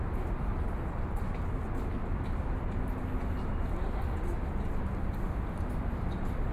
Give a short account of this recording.
Walking through the park, Environmental sounds, Traffic Sound, Tourist, Clammy cloudy, Binaural recordings, Zoom H4n+ Soundman OKM II